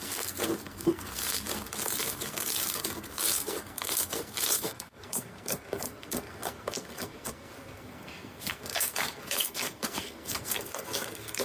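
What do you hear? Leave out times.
Hands squeezing and poking slime.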